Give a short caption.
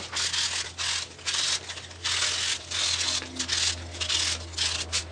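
Cedar coaster rubbed by hand back and forth over a sheet of sandpaper.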